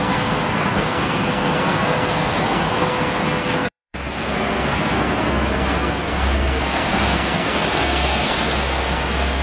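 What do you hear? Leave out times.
Road vehicle noise: a steady engine drone with a constant hum through the first two-thirds. After a sudden break, street traffic passes with a heavy, uneven low rumble.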